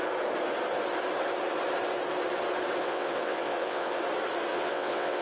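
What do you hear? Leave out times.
A crane's engine running steadily, an even drone with no change.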